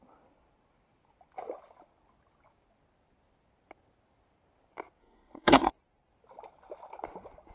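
A hooked fish splashing and sloshing at the surface as it is played close in on a bent rod, in separate bursts, the loudest a sharp splash about two-thirds of the way through, followed by a longer stretch of sloshing.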